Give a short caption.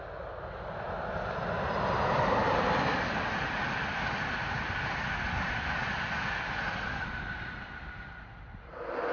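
InterCity 225 train, a Class 91 electric locomotive with Mk4 coaches, passing at speed.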